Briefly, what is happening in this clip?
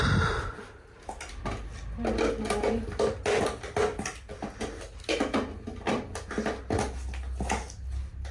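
Handling noises as items are unpacked and fitted: a run of short clicks and knocks.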